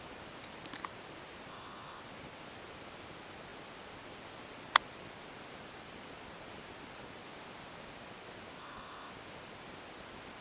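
Steady, high-pitched chirring of insects with a fast pulsing rhythm. A few faint ticks come about a second in, and a single sharp click a little past halfway.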